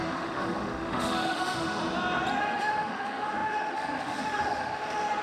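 A basketball bounced on a hardwood arena court, a few sharp bounces over a steady background of held tones and voices.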